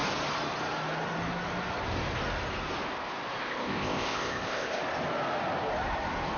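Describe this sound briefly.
Police sirens wailing over a din of car noise, the siren tones wavering up and down.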